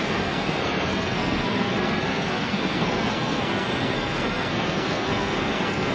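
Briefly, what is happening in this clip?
Steady rushing of airflow and engine noise inside the flight deck of an Airbus A320 on final approach, even and unchanging throughout.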